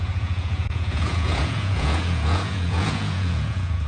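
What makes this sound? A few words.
motorcycle engine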